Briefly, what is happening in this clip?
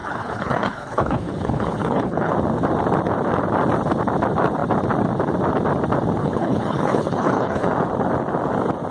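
Steady wind buffeting on the microphone of a camera carried on a moving vehicle, with road noise underneath.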